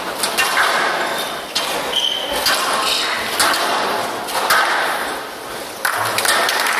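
Squash rally on a glass court: the ball cracks sharply off rackets and walls about once a second, echoing in the hall. Near the end, crowd applause breaks out.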